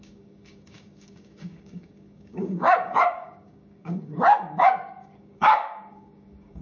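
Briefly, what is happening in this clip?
Pomeranian barking sharply.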